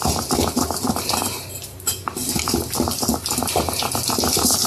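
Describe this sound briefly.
Fingers rubbing and creaming room-temperature butter against the inside of a stainless steel bowl.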